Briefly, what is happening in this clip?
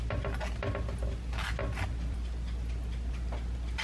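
A metal knife scraping and tapping as basil pesto is spread on toast in a frying pan, small scrapes and clicks over a low steady hum.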